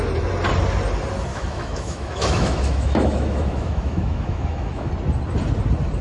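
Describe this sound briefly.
Large factory fire burning, heard as a steady low rumble with several sharp cracks and pops.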